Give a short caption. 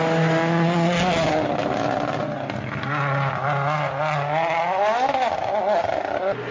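A World Rally Car's turbocharged four-cylinder engine driven hard through a bend, its pitch climbing and dropping again and again with the gear changes.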